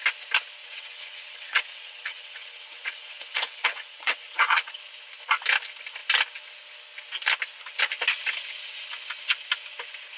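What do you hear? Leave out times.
Kitchen knife tapping on a plastic cutting board as vegetables are chopped, in irregular sharp taps with pauses between.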